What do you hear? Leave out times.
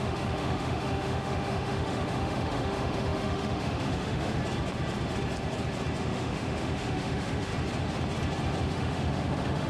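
Flexo printer slotter die cutter running at production speed, its rollers and vacuum transfer making a loud steady mechanical noise with a fast even rhythm as corrugated box blanks are fed through and slap onto the delivery pile.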